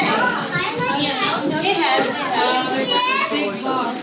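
Many young children chattering and talking over one another at a shared meal, with one high-pitched voice standing out about three seconds in.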